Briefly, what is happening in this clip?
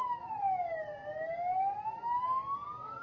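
An emergency-vehicle siren wailing.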